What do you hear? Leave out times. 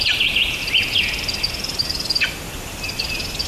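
Lesser spotted eagles at the nest calling.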